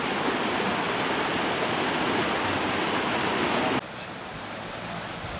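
A steady, even rushing noise, loud for about four seconds, then dropping abruptly to a quieter rushing noise.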